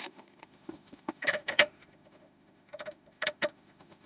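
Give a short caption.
Irregular clicks, knocks and metallic rattles of metal bar clamps being set against a wooden cabinet carcass and tightened to glue on a face frame piece, with short scrapes in between.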